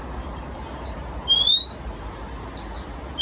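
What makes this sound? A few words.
magpie-robin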